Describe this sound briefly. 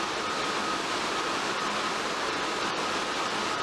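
R142A subway train standing at the platform with its doors open: the steady hum and whine of its onboard electrical and air-conditioning equipment.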